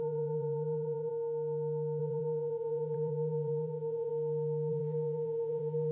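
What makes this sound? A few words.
singing bowl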